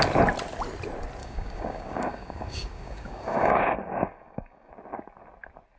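River water sloshing and splashing in uneven surges, dropping away about four seconds in.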